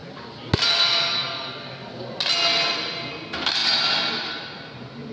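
Three air pistol shots, each a sharp crack followed by a metallic ring that dies away over about a second. The first comes about a second in, and the next two follow about a second and a half and then a second apart.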